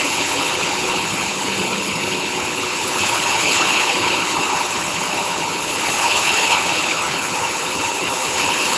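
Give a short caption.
Band sawmill blade cutting lengthwise through a large teak log as the carriage feeds it past.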